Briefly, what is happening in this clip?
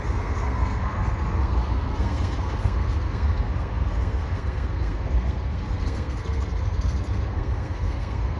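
Freight train cars rolling slowly past at a crawl, a steady low rumble of wheels on the rails.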